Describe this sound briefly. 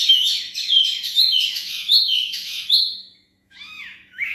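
A pair of caged wambi mini songbirds singing persistently.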